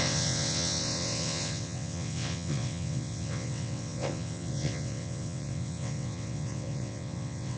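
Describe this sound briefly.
Small-tip brazing torch flame burning steadily with a low rush and hiss while it heats a copper return bend on a refrigeration evaporator coil for a silver-braze leak repair.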